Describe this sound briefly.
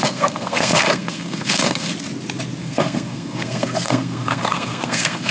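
Clear plastic wrapping and a plastic blister tray crinkling and crackling as they are handled, in irregular rustles and sharp clicks.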